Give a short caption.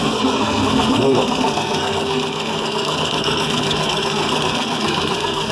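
A freshly rebuilt Volkswagen Jetta A4 2.0 four-cylinder engine idling steadily, with a rapid light ticking from the valvetrain: the hydraulic lifters are still filling with oil after the rebuild.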